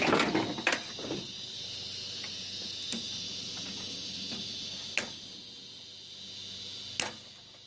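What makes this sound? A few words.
hand tools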